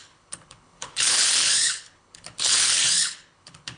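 Ratchet wrench worked in short bursts, about one every second and a half, undoing the fasteners of a hydraulic motor to open it up.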